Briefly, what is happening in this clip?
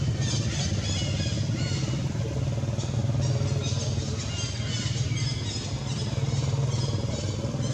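Steady low rumble of an engine running, with many short high chirps scattered over it.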